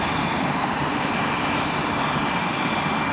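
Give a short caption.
Steady, dense road traffic noise from cars and trucks passing, with faint thin high tones running above it.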